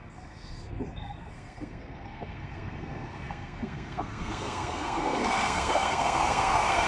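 Multiple-unit passenger train approaching and passing close by: a rush of wheels on rail that swells from faint to loud about five seconds in, with a steady high whine over it.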